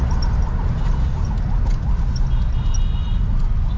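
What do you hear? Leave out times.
Heavy low rumble of a local bus's engine and road noise heard from inside the cabin.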